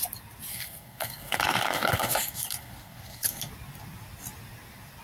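Page of a picture book being turned: paper rustling and sliding in short bursts, loudest about one and a half seconds in.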